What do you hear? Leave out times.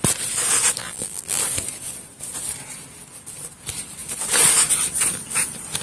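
Grass and reed blades rustling close to the microphone in irregular bursts.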